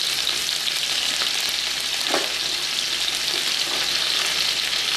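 Sliced onions frying in hot oil and ghee in a large aluminium kadai: a steady sizzle.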